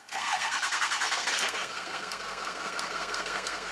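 2006 Ford F-550 truck engine cranking on the starter for about a second and a half, then catching and settling into a steady idle.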